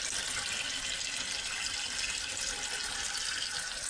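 Toilet cistern refilling after a flush: water hisses steadily through the float-operated fill valve into the tank.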